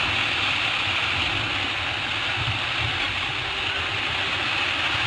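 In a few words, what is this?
surf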